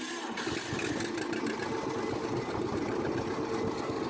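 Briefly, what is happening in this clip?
John Deere Model 60's two-cylinder engine starting up.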